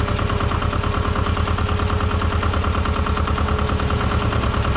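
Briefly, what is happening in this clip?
Tomo Vinković TV 731 small tractor's engine running steadily under load as it pushes snow with its front blade, a rapid, even pulsing.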